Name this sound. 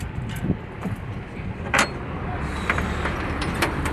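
hand tools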